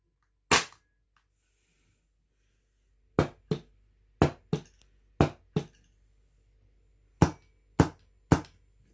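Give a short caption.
Tokyo Marui gas airsoft pistols (HK45 and MK23) firing about sixteen sharp shots.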